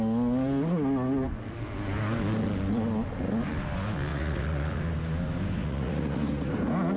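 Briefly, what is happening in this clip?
TM 125 MX two-stroke motocross engine revving hard, its pitch climbing and dropping again and again as the bike accelerates, shifts and backs off through the turns.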